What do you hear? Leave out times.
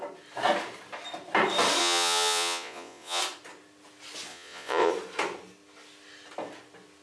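Wooden roof boards of a birdhouse being handled and fitted: a series of wooden knocks and clunks.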